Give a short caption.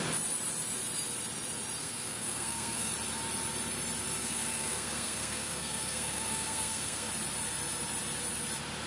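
Band saw mill running and sawing teak.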